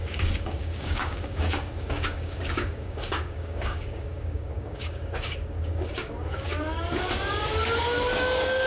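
Neato D7 robot vacuum's motor spinning up: a whine rises in pitch from about six and a half seconds in and settles into a steady whine with airflow hiss. Before it, scattered light clicks and taps.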